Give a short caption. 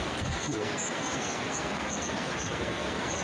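Steady rushing of a river over a rocky bed, with short high bird chirps and quick trills over it.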